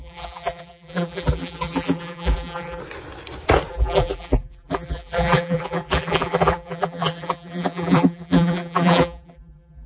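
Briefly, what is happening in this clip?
Packaging being handled and torn open.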